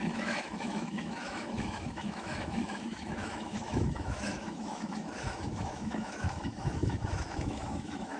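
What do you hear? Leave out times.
Hand-milking of a cow into a plastic bucket.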